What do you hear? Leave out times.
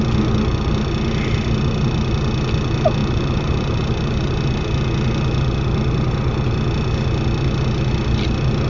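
An engine idling steadily: a constant low rumble with a steady hum above it that does not change.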